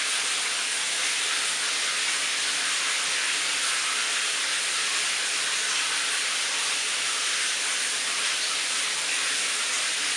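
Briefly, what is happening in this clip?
Shower running: a steady hiss of water spraying.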